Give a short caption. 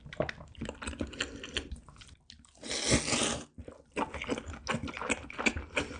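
Close-miked slurping and chewing of cold naengmyeon noodles in broth.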